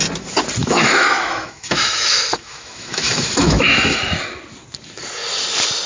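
Irregular rustling and breathy bursts of handling noise as someone climbs into a Belarus tractor's cab, with one heavy thump about three and a half seconds in.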